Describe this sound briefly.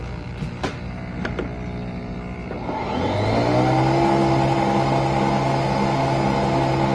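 Nespresso Vertuo Next coffee machine brewing: a few light clicks.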